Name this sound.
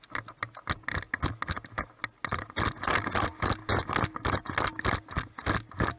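footsteps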